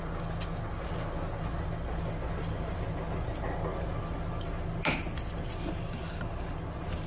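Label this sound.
hose clamp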